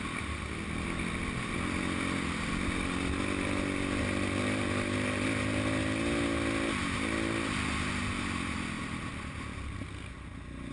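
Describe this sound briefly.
Pit bike's small single-cylinder engine running on a bumpy dirt trail, its revs rising and falling as the rider changes gear.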